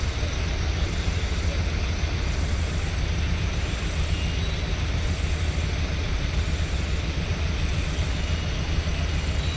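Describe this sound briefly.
Slow-moving road traffic of trucks and cars: a steady low engine rumble, with a few short horn toots.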